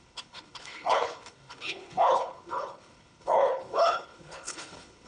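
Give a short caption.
Zebra finches calling: scattered short, high calls and quick chatter.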